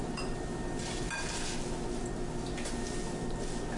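Raw kale leaves rustling and crinkling as handfuls are dropped from a glass bowl into a slow cooker, with a couple of light clicks in the first second and a half.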